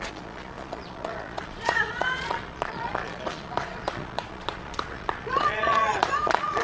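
Roadside spectators clapping and cheering for a passing runner: scattered hand claps, with high shouting voices joining about one and a half seconds in and growing louder near the end.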